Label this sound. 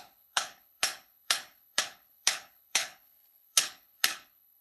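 hammer on anvil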